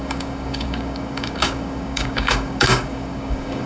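Scattered keystrokes on a computer keyboard, about eight irregular clicks, the loudest about three seconds in, over a faint steady hum.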